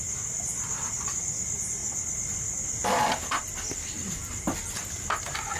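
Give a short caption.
Crickets chirring steadily in a high, unbroken trill.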